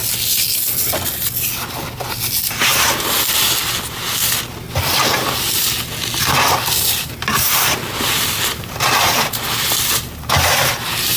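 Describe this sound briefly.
Crumbled dry floral foam mixed with gym chalk and baby powder, squeezed and raked by hand: a steady run of irregular dry crunches and scratchy rustles.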